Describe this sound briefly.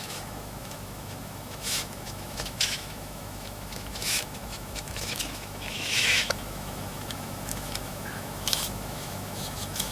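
Hands and tools working small pieces of English bridle leather on a cutting mat: scattered brief scratching and rubbing sounds with a few light clicks.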